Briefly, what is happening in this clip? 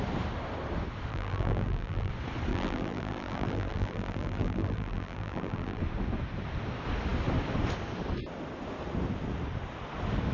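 Whitewater rapids rushing and churning around a kayak running them, with wind and water buffeting the camera's microphone. The noise swells and eases as the boat moves through the waves.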